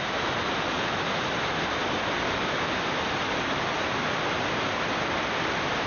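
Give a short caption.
A river flowing steadily, an even rush of water.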